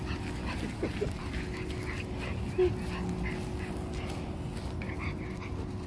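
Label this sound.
dog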